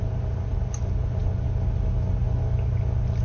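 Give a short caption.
A steady low hum runs throughout, with a few faint clicks and scrapes of a metal spoon against a metal pot.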